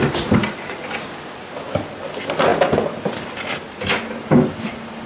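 Scattered knocks and clicks of a wardrobe door being handled, with rustling as a rolled-up mat is taken out; the loudest knocks come a little past the middle.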